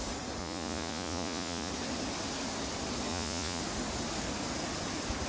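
Steady rushing outdoor background noise, with no distinct event, broken by a split-second dropout right at the start.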